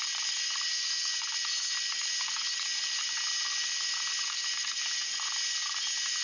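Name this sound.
vacuum cleaner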